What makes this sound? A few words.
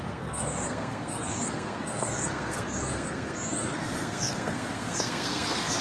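bird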